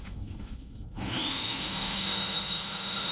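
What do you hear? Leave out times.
Water from the automatic faucet runs into the sink of an M7 railcar restroom.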